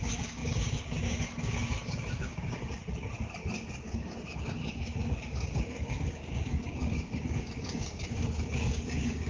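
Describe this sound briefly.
AC double-decker passenger coaches rolling past close by, with a steady clatter of wheels on the rails.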